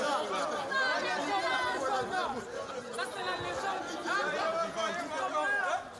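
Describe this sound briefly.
A crowd of many people talking and calling out over one another, a steady mass of overlapping voices with no single speaker standing out.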